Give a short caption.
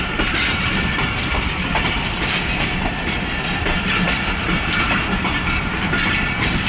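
Passenger coaches of a departing express train rolling along the track, the wheels clicking irregularly over the rail joints above a continuous rumble and rail noise.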